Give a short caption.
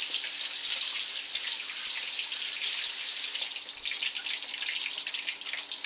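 Battered shrimp deep-frying in a wok of hot oil, the first of two fries.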